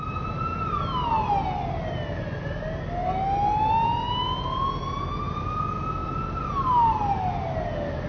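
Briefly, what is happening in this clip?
Emergency vehicle siren on a slow wail. The pitch drops quickly.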